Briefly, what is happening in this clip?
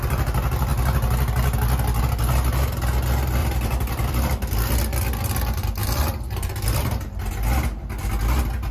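Freshly built 2006 Cadillac CTS-V's LS2 6.0-litre V8.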